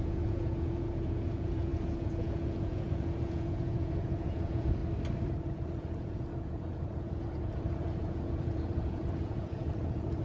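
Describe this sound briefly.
A ferry's engine running steadily, a low rumble with a constant hum, over the wash of the boat's wake along the hull.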